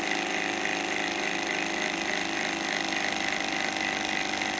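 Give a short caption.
Small two-cylinder desktop Stirling engine running, a fast rhythmic mechanical clatter of its pistons, flywheel and belt-driven generator. It slowly drops in pitch and gets quieter as the engine coasts down on leftover heat with its alcohol burner out.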